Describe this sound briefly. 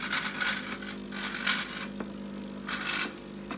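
Gaggia Espresso Color's vibratory water pump running steadily under load as it forces water through the coffee for an espresso shot, a sound that presses on the ears.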